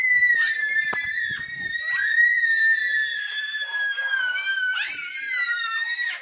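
A young girl's high-pitched scream, held almost without a break and sinking slowly in pitch, with shorter shrieks overlapping it past the middle and near the end.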